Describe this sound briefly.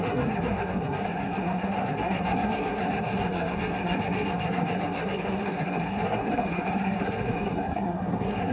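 Sandpaper rubbed by hand back and forth over a steel knife blade.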